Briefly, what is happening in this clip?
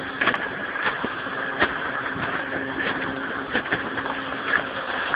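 Steady drone of a running engine.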